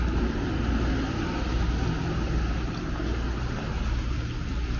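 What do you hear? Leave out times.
Steady low rumbling outdoor noise with irregular gusts, typical of wind buffeting the microphone by the sea.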